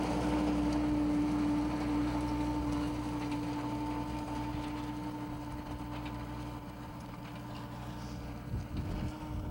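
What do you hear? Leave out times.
John Deere tractor's diesel engine running steadily as it pulls a three-point-hitch soil sampler through corn stubble.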